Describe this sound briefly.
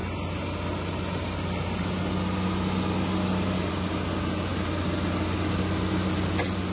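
A bulldozer's diesel engine working.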